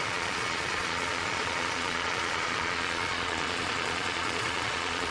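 Shop grinding machine running steadily.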